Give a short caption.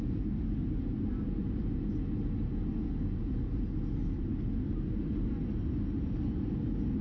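Steady low cabin rumble of an Airbus A320-214 descending on final approach, its CFM56 turbofan engine and the airflow heard from inside the cabin at a window seat over the wing.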